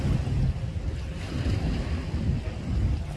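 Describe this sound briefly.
Wind buffeting the microphone in a steady low rumble.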